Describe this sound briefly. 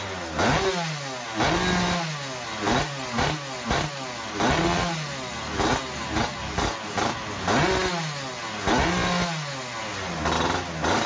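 Yamaha F1ZR two-stroke single-cylinder engine blipped repeatedly through an aftermarket racing expansion-chamber exhaust.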